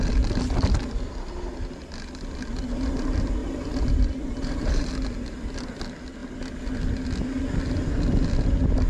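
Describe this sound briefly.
Mountain bike riding a dirt trail, heard from a camera on the bike or rider: wind rushing over the microphone, tyres on dirt and the bike rattling.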